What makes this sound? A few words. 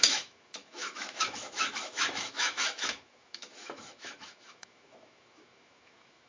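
file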